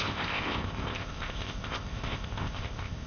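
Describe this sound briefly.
Clear plastic packaging bag crinkling and rustling in short, irregular crackles as it is handled and opened.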